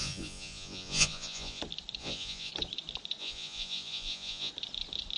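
Fishing reel being cranked on a retrieve: a fast, even ticking, with one sharper click about a second in.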